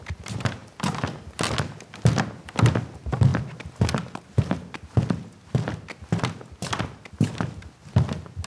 Sound effects > Human sounds and actions
Footsteps on a wooden floor in the "Paranthoën" big room of the Logelloù artistic center, Penvénan, Bretagne. Faster pace, heavy leather shoes. Mono recording, MKH50 / Zoom F8.
feet, footsteps, logellou, parquet, shoes, steps, walk, walking, wood, wooden-floor